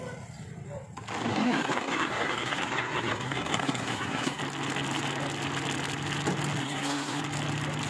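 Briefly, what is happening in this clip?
Electric blender running, churning falsa berries into a pulp.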